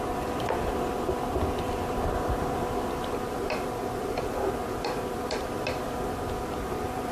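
Wooden spatula tapping and clicking against a skillet while potatoes and onions are stirred into broth: a handful of sharp, separate taps, most of them in the second half. A faint steady hum with high tones from the induction cooktop runs underneath.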